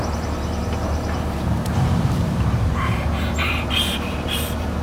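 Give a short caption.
A child burping from fizzy soda.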